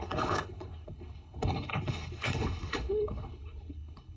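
A few sharp knocks and clicks of objects being handled on a desk, the loudest about two and a half seconds in, with a brief rustle near the start.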